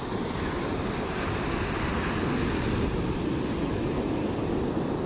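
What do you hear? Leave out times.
Surf washing up a sandy beach.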